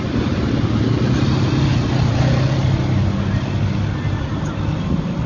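Diesel truck engine idling close by, running steadily with a low, even sound.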